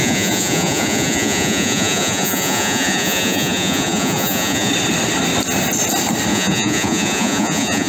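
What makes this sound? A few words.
passenger train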